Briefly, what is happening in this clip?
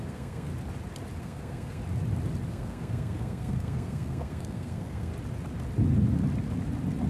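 Heavy rain falling steadily through a thunderstorm.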